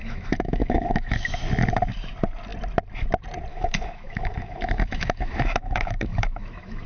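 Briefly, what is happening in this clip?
Open-circuit scuba breathing heard underwater.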